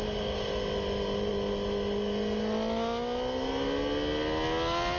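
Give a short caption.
Yamaha YZF-R6 inline-four with an MGP Growler exhaust, heard from on board: the engine note falls steadily as the bike slows into a corner.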